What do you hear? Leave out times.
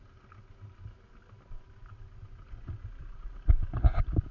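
Inflatable dinghy coming alongside a catamaran's stern, with a steady low rumble of wind and water.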